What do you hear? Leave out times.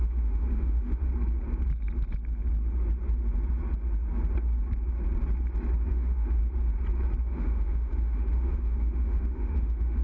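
Steady, loud wind rumble buffeting the microphone of a bicycle-mounted camera while riding on tarmac, mixed with road noise from the tyres.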